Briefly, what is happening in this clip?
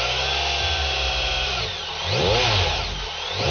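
BMW K1600 GTL's inline-six engine revved through an Akrapovic exhaust while standing still. One longer rev rises, holds and falls.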